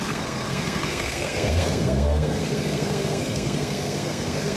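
A small engine running steadily, with a brief low rumble about one and a half seconds in.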